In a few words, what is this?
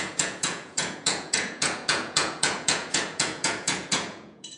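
hammer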